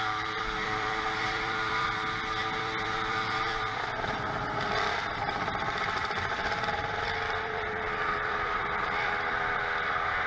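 Small engine of a motorized bicycle running while under way, mixed with road and wind noise. Its steady note gives way to a rougher, less even sound about four seconds in.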